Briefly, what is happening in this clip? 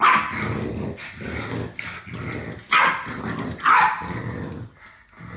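Small dogs, a French bulldog and a pug-chihuahua cross, barking and growling in play-aggression at a broom.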